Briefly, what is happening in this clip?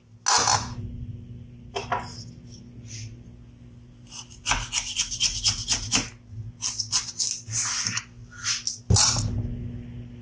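Kitchen knife cutting through a cucumber on a wooden cutting board.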